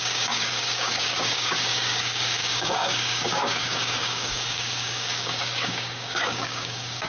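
Meat sauce of browned ground beef, onions and pasta sauce sizzling in a hot electric skillet, with a utensil stirring it and now and then clicking and scraping against the pan. The sizzle eases off near the end.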